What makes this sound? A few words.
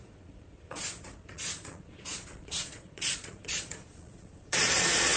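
hair dryer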